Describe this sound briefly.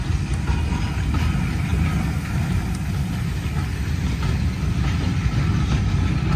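Passenger coaches of a steam-hauled train rolling past.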